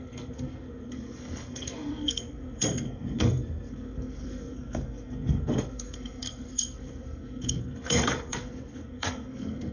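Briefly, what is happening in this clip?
Scattered metallic clinks and knocks as an adjustable wrench and a pipe valve are handled and fitted onto a galvanized pipe stub, about eight separate strikes, over a faint steady hum.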